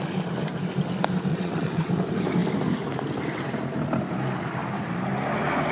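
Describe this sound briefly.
Bombardier Sea-Doo GTS jet ski's two-stroke engine running at low speed, its pitch rising and falling a few times as it is throttled, over a steady rushing noise.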